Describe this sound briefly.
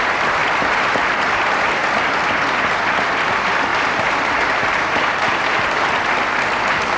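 A large auditorium audience applauding steadily, a dense wash of many hands clapping at once.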